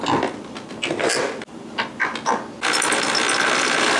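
Bosch Tassimo pod coffee machine: several sharp clicks and knocks as its brewing-head lid is shut and latched, then about three seconds in the machine starts brewing with a steady running noise as coffee pours into the mug.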